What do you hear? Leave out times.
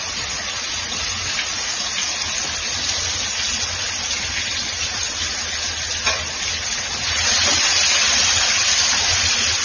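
Onion paste frying in hot oil in a non-stick pan.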